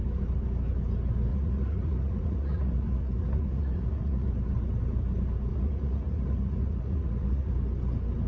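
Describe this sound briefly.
Interior of a London bus on the move: the diesel engine's steady low drone with road noise.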